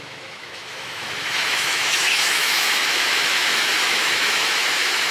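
Compressed air hissing out of a heavy truck's air system. The loud, steady hiss swells over about a second and then holds for about four seconds.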